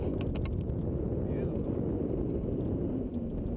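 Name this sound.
wind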